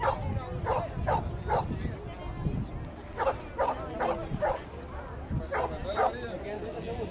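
A dog barking repeatedly in short barks: a run of about four, a pause, then about six more, over a steady low rumble.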